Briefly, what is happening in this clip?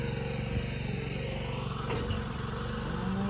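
An engine running at a steady idle.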